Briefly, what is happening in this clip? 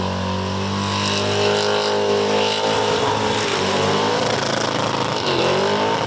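Holden Commodore burnout car's engine held at high revs while the rear tyres spin and smoke.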